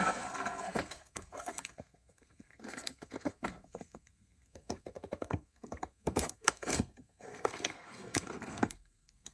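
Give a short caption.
Gloved hands handling and opening a cardboard product box: irregular rubbing, scraping and sharp taps of cardboard.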